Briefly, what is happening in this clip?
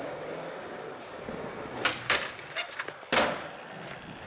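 Skateboard wheels rolling on a smooth tiled hallway floor, with several sharp clacks as the board pops and lands.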